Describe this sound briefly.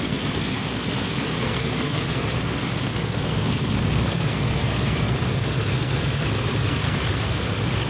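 Combine harvester running steadily while it cuts and threshes a standing grain crop.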